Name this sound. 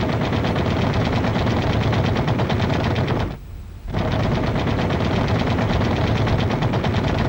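aircraft cannon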